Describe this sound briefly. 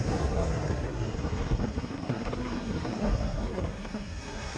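Triumph Daytona 675 inline three-cylinder engine under way, repeatedly revving up and dropping in pitch as it shifts through the gears, with wind rushing over the microphone.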